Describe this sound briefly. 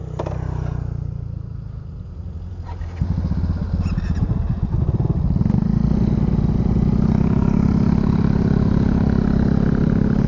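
Suzuki Satria F150 Fi single-cylinder motorcycle engine pulling away from a stop.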